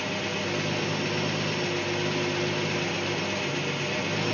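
Car engine idling fast, at about 1100 rpm while warming up, after the fast idle solenoid has kicked down. The idle rises and falls slightly, and the owner says it is still surging.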